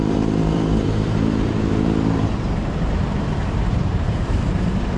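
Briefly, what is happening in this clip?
City street traffic: motor vehicle engines running and passing.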